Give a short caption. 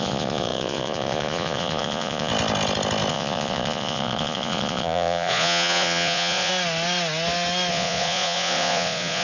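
Gas two-stroke chainsaw cutting through a tree trunk.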